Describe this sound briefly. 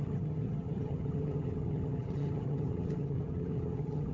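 Airliner cabin noise during the descent before landing, heard from a window seat over the wing: a steady, dense rush of jet engines and airflow, with a droning hum held on two pitches that waver slightly.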